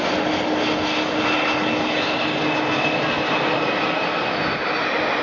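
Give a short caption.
Boeing 747-400 airliner's four jet engines on landing approach.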